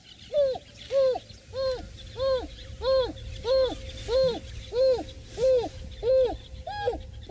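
African wild dog giving a regular series of short hooting calls, about three every two seconds, each a single note that rises and falls in pitch.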